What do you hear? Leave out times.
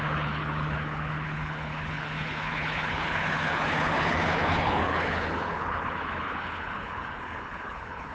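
Road traffic: vehicles passing one after another, each a slow swell of tyre and engine noise that rises and fades.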